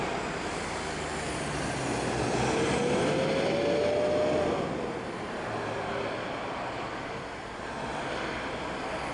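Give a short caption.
Jet airliner engines on the runway, a steady roar with a turbine whine.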